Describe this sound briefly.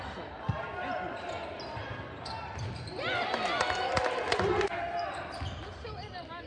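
Basketball game in a gym: the ball bouncing on the hardwood court during play, with shouting voices from players and spectators echoing in the hall.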